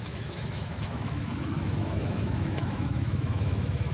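Wind buffeting the microphone: a fluttering low rumble that swells slightly about halfway through, with a few light crackles over it.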